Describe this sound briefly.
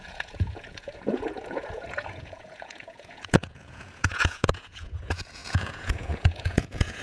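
Underwater sound through a dropped GoPro's waterproof housing.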